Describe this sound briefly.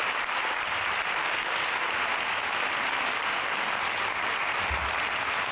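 An audience applauding: a steady round of clapping from a crowd that holds evenly without letting up.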